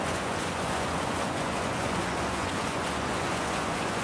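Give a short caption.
Fountain water jets splashing steadily into a shallow pool, a constant rushing hiss.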